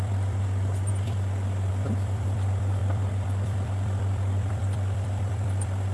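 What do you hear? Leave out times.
A steady low hum at an even level, like a running motor or fan.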